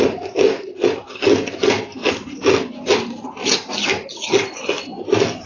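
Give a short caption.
Hard clear ice being bitten and chewed: a dense, continuous run of sharp crunches and cracks.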